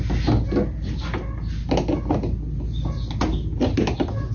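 Pliers and hands working on a car battery's terminal clamps: irregular light metal clicks and taps, a dozen or so scattered through, over a low steady hum.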